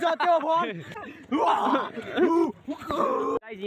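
Young men talking. The speech breaks off suddenly near the end and a different voice starts.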